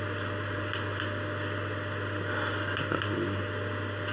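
Sharp clicks of remote-control buttons being pressed, about five, some in quick pairs, over a steady low hum.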